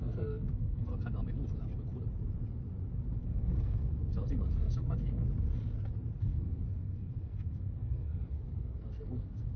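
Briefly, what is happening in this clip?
Car cabin noise while driving: a steady low rumble of engine and tyres on the road, heard from inside the car.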